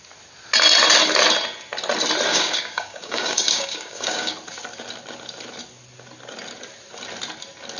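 Toasted peanuts poured from a frying pan into a stainless-steel food processor bowl, clattering against the metal. The clatter starts suddenly about half a second in, is loudest at first, then thins out as the last nuts trickle in.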